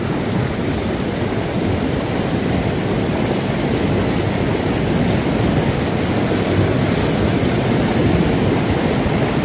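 Mountain stream water rushing steadily as it pours in a small whitewater cascade over rocks into a pool, close by.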